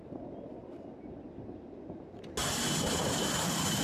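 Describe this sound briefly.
Blue Angels F/A-18 Hornet's twin jet engines running close by as the jets taxi.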